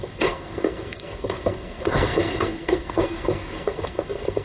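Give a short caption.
Scattered clicks, scrapes and knocks of a screwdriver and hands working on a portable TV's plastic cabinet while it is screwed back together.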